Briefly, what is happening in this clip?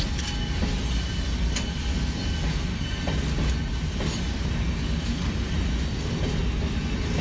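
Pioneer Valley Railroad train rolling slowly along street-running track, heard from the caboose platform: a steady low rumble of wheels on rail with scattered clicks.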